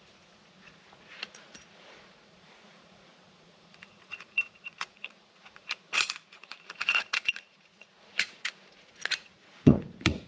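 Steel limited-slip differential parts clinking and clicking as the clutch plates and shims are stacked back into the carrier case: quiet handling at first, then a busy run of sharp metallic clinks, and two heavier thuds near the end as a case half is set down on the bench.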